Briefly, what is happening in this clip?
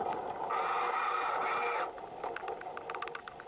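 Onboard sound of a Hurricane 1000 radio-controlled yacht under sail: a continuous mechanical whirring with rapid clicking and ticking as the hull moves through the water.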